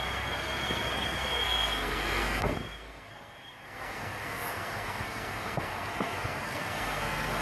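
A tourist bus driving, its engine and road noise heard from on board as a steady rumble, with a faint high whine in the first half. There is a sharp click about two and a half seconds in, and two lighter knocks near six seconds.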